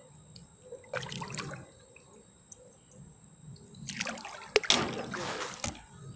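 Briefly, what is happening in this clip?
Hooked crucian carp thrashing and splashing at the water surface in bursts.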